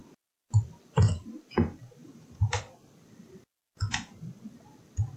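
Computer mouse button clicking about eight times at an irregular pace, some clicks coming in quick pairs.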